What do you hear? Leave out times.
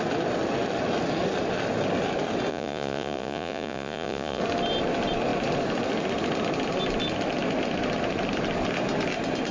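A big group of mopeds and small motorcycles running together as they pull away, a dense, loud rattle of many small engines.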